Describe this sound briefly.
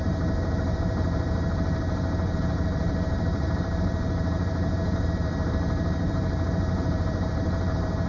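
Steady low hum with several faint steady tones above it, unchanging throughout.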